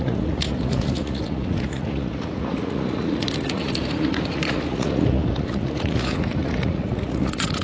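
Wind buffeting the microphone over water lapping around the wader, with scattered small splashes and clicks as a speckled trout is unhooked from a topwater plug with pliers at the water's surface.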